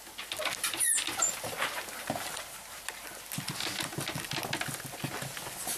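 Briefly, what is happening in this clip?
Airedale Terrier puppies scrabbling and pattering about on a blanket-covered board, with many light clicks and rustles.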